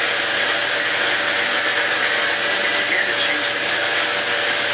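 Steady, loud rushing noise with a constant faint hum tone running through it, sharply cut off above about 8 kHz where the recording has been low-pass filtered.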